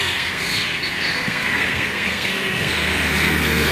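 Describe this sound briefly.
Dense chorus of many birds chirping, with short calls overlapping all the time.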